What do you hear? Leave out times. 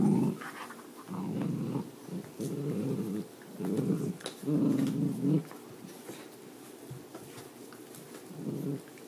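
Dachshunds growling at each other in play while they wrestle.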